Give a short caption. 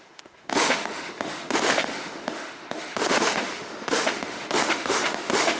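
Raccoon Pro Line 'Destroyers' 164-shot compound firework cake firing.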